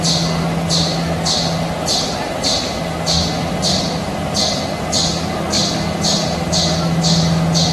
Soundscapes > Nature
East Brookfield Lake spring sunset atmos
Recorded in spring, at sunset in stereo at 16-bit at the East Brookfield Lake, MA, USA, using an Olympus LS-11 linear PCM recorder.
nature, birds, sunset, atmos, field-recording, lake, ambience